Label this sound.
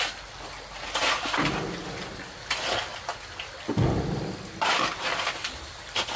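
hoe in concrete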